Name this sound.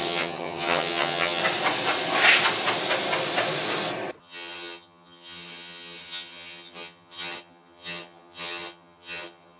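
spray paint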